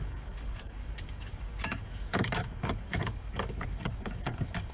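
Irregular clicks and knocks of a metal switch panel and the plastic dash trim being handled and pressed into place under a car's steering column, with a cluster of sharper knocks about two and a half to three seconds in.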